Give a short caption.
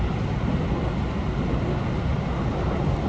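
A JR Tokaido Line rapid train running at speed, heard from inside the car.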